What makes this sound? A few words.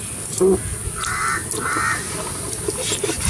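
bird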